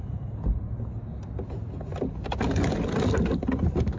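Plastic bag crinkling and rustling close up as things are loaded and handled, with scattered light knocks; the crinkling is thickest a little past halfway.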